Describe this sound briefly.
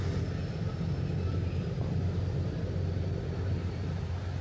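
Ferry's engines running with a steady low drone and a faint high whine above it, heard on the open deck.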